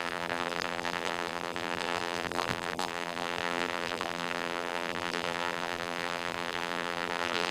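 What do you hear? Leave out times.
Hedgehogs foraging and chewing close up: a run of small clicks and smacks over a steady hiss.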